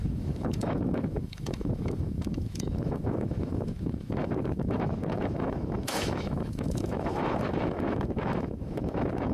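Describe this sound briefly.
Steady wind buffeting the microphone, broken by a few sharp 5.56 rifle reports.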